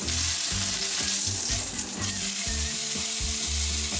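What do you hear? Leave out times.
Salmon fillets sizzling as they pan-fry in butter and garlic in a hot pan, a steady frying hiss.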